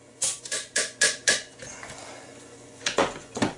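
Sharp clicks and knocks of a 30-amp double-pole circuit breaker being worked into place in a manual transfer switch's breaker panel: five quick clicks, about four a second, then two louder knocks about three seconds in.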